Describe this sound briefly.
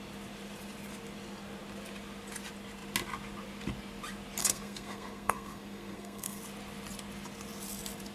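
Scattered light clicks and taps from hands handling a tablet display module and its flex cable on a silicone repair mat.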